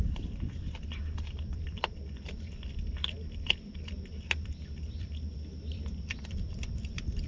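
Stray cat chewing and crunching a raw fish: irregular sharp wet clicks and crunches over a steady low rumble, with a louder low bump near the end.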